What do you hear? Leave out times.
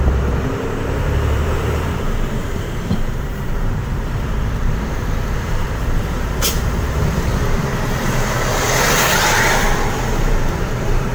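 Truck's diesel engine running steadily while driving in traffic, a low rumble.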